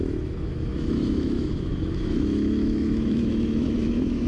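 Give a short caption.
Dirt bike engine running hard on a trail ride.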